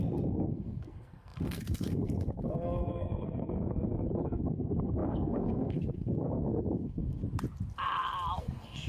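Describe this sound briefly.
Rough rumbling and rustling from a camera microphone handled close against a child's clothing, running throughout.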